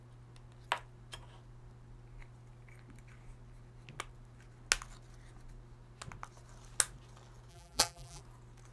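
Sharp clicks of a plastic remote-control key fob case being handled and snapped back together. There are four louder clicks, the first about half a second in and the rest in the second half, with smaller ticks between, over a steady low hum.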